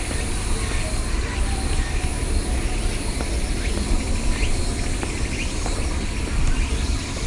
Birdsong, Gradually go down, Sony PCM D50 + Soundman OKM II